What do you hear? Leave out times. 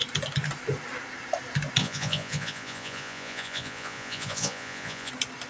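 Typing on a computer keyboard.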